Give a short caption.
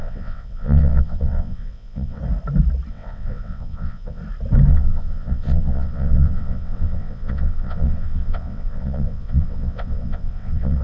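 Wind buffeting the microphone in an uneven, gusty rumble, with water slapping against the inflatable boat's tubes.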